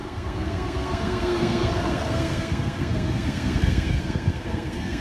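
Locomotive-hauled sleeper train pulling into a station: the rumble and rattle of wheels on rails build up over the first second as the locomotive passes, then run on steadily as the coaches roll by, with a faint whine about two seconds in.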